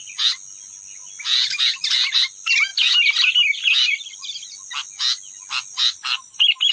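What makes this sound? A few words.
songbird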